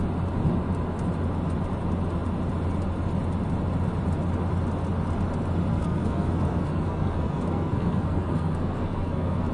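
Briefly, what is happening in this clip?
Steady road and wind noise of a moving car: a continuous low rumble with hiss, unchanging throughout.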